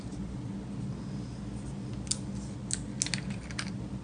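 A few faint, sharp clicks in the second half from a small glass essential oil bottle being handled and its cap twisted, over a low steady hum.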